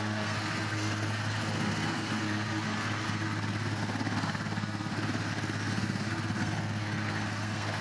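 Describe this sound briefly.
Airbus (Eurocopter) AS332B Super Puma twin-turbine helicopter lifting off into a low hover: a steady, loud drone of turbines and main rotor with a strong low hum.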